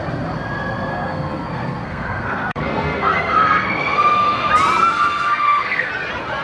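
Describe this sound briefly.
Riders screaming on a giant pendulum ride as it swings them high, over a background of crowd noise.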